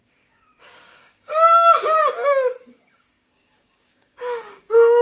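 A man's high-pitched falsetto wails in two stretches, the first about one and a half seconds in and the second near the end, the pitch wavering up and down.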